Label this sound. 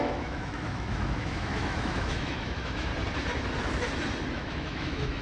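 freight train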